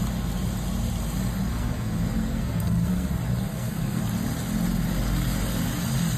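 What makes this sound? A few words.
motor hum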